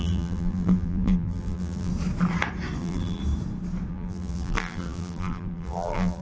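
Knife cutting through raw bottle gourd on a plastic cutting board, with a few sharp knocks as the blade meets the board.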